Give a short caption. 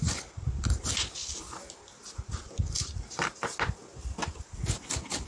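Kitchen knife chopping garlic on a plastic cutting board.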